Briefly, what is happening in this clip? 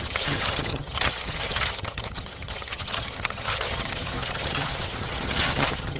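Storm wind blowing hard and buffeting the microphone.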